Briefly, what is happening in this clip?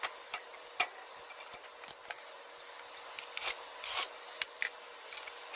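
Power drill/driver run in about seven short bursts, each spinning up and winding down, as it backs out the screws holding the check valve in a pulse furnace's air intake.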